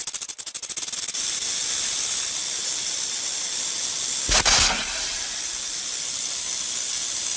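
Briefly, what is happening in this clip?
Rattlesnake buzzing its tail rattle, a continuous high, hissing rattle made of very rapid clicks.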